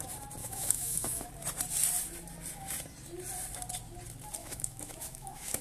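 Cardboard parcel wrapped in packing tape being cut open with scissors and handled: irregular scraping, rustling and small clicks of cardboard and tape.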